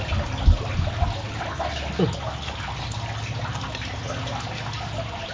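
Steady rush of running water, with a low hum underneath and two dull thumps about a second in.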